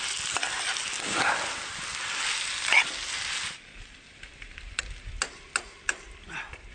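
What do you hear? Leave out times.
Marinated chicken sizzling loudly as it fries in a pan, with a spoon stirring and scraping through it in sharp clicks.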